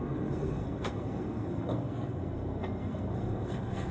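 Mercedes-Benz Actros truck engine running steadily at low speed, heard from inside the cab, with a few sharp clicks over it.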